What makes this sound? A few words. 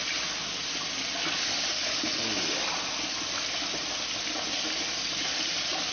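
water tap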